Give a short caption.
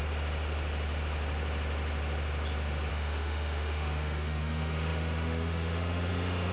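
John Deere 3650 tractor's diesel engine running steadily under load while hauling about 21 tonnes of potatoes.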